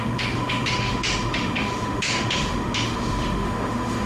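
Chalk tapping and scratching on a blackboard as an equation is written: a quick, irregular run of sharp taps and short scrapes, over a thin steady tone.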